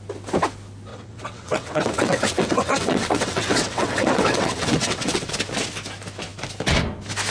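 A physical struggle: a man crying out and panting while he is dragged, with scuffling and knocking sounds that are loudest in the middle. One sharp, heavy bang comes near the end.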